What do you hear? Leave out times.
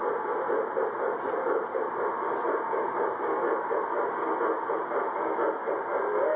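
O gauge model train running on the layout's track: a steady mechanical rumble with a fast rhythmic pulse.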